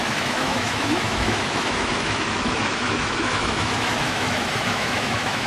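A small waterfall: thin streams of water fall from a rock face and splash into a pool, making a steady, even hiss.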